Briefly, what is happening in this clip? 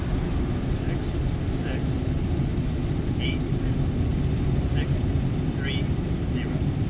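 Steady low rumble of a parked car running, heard from inside its cabin.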